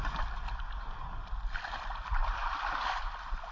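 Shallow seawater sloshing and splashing close by, with small irregular splashes, over a steady low rumble of wind on the microphone.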